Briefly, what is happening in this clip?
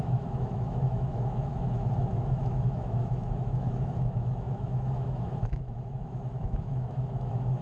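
Wind rushing over the microphone of a camera riding on a moving bicycle: a loud, steady rumble with road noise.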